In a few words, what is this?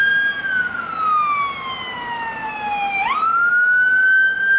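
siren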